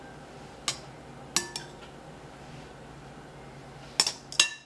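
Metal kitchen tongs clinking against serving bowls while pasta is lifted, about five sharp clinks in two clusters, some ringing briefly.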